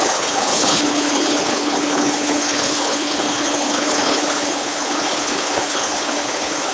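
ProFlow PM2000 electric pressure washer running steadily, its motor humming under the hiss of the water jet spraying onto a car's paint to rinse off soap. The motor cuts out near the end.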